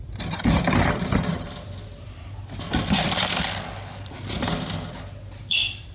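Rattling and clinking as a pet rabbit eats from a small ceramic bowl in its wire cage. There are four bursts, the last a short, sharp ringing clink near the end.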